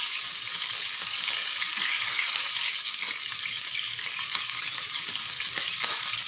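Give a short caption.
Marinated beef strips frying in hot oil in a nonstick pan: a sizzle that starts at once as the meat goes in, with small pops throughout.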